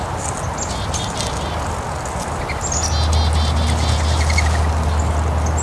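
Small songbirds giving short high chip calls and quick twitters, many times, with sharp little clicks, over a steady background hiss. A low steady hum comes in about halfway through.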